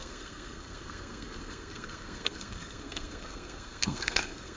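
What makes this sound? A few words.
ambient noise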